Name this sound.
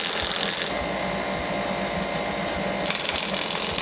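wood lathe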